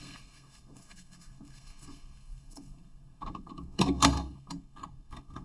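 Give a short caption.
Irregular small clicks and rattles of pliers and stiff electrical wires being handled at a metal junction box, over a steady low hum.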